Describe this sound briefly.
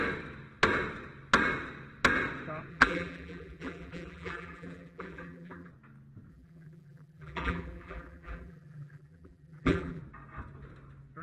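A steel forcing bar being struck to drive it into the gap of a forcible-entry door prop.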